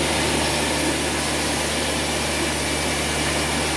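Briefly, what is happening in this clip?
Large sawmill band saw running steadily with a low drive hum, its blade cutting a timber as it is fed through.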